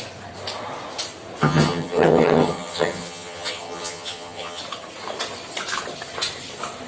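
Close-up eating sounds: chewing, lip smacks and fingers mixing rice and curry, with small clicks throughout. About one and a half seconds in comes one much louder noisy sound lasting about a second.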